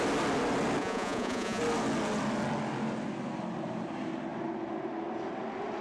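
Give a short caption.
A pack of super late model stock cars racing on a short oval, their V8 engines at full throttle.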